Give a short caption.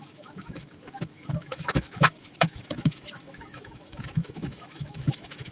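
Hands rolling and patting bread dough on a floured stainless steel tray: irregular soft thumps and pats of the dough against the metal, with occasional sharper taps.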